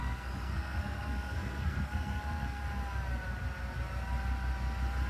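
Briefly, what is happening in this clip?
Flatbed truck's engine running under load in the water at a boat ramp: a steady low rumble with a whine that slowly wavers in pitch.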